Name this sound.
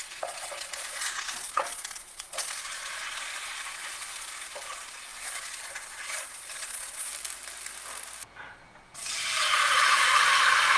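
frying pan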